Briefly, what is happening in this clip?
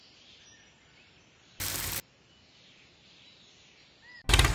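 A miniature shovel scrapes and taps in damp sand.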